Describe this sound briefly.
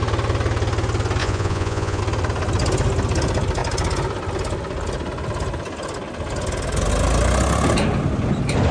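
Farm machinery running steadily during a wheat harvest: an Eicher 485 tractor's diesel engine and a combine harvester at work, including its grain unloading auger and cutting header. The sound changes abruptly several times.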